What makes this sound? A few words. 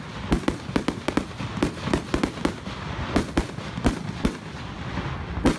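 fireworks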